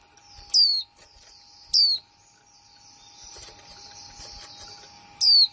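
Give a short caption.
Female white-eye calling.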